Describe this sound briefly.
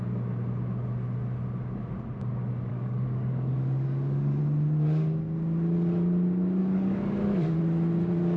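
BMW M4 F82's S55 twin-turbo straight-six with a REMUS exhaust, heard inside the cabin on the move.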